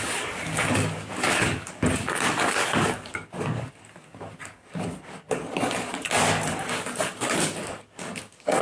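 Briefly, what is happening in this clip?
Corrugated cardboard packaging and packing tape being cut with a knife and torn open by hand.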